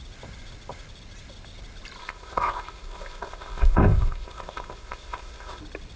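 Light clicks and knocks of handling aboard a plastic fishing kayak, with one heavier, deep thump a little after the middle.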